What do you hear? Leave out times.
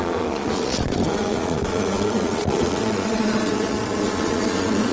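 Many honey bees buzzing at their nest in a tree cavity.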